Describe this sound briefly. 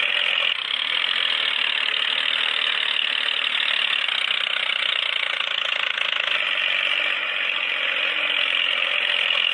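Small electric motor and gearbox of a toy tractor running steadily with a high whirring whine.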